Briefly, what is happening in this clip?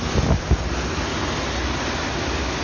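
Wind buffeting the microphone in gusts over the steady rush of water along the hull and wake of a Starfisher 840 motor boat under way at speed.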